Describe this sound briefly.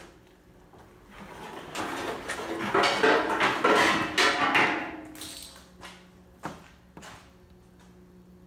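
Scattered light clicks and clinks of a spark plug, test-light wire and tools being handled over an open engine.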